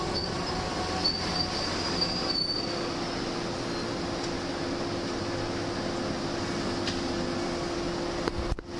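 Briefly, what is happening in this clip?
Metro-North diesel-hauled commuter train arriving: it grows louder as it approaches and rolls past along the rails.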